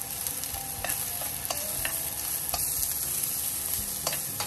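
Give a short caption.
Food sizzling as it fries in a pan.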